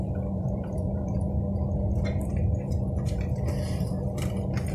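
Steady low rumble of a car rolling slowly over a dirt road, heard from inside, with scattered light ticks.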